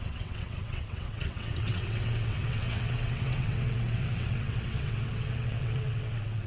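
Steady low drone of factory machinery running, a continuous hum that grows a little louder about one and a half seconds in.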